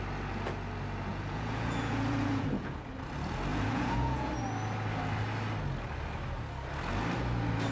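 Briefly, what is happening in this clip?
Hyster forklift engine working a Kaup bale clamp, revving up and down several times as the clamp and mast lift a load of pulp bales.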